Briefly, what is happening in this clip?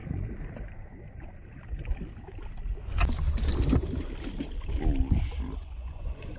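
Shallow water sloshing and splashing around a wader and a flounder gig being jabbed into the water.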